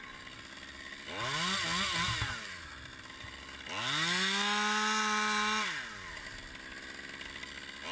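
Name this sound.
chainsaw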